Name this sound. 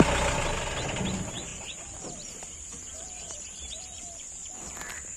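jeep engine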